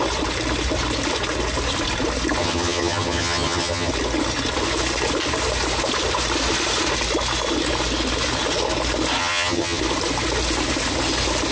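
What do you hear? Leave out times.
Steady trickling water running throughout.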